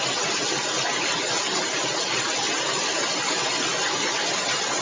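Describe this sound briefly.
Steady rain falling on a tiled roof.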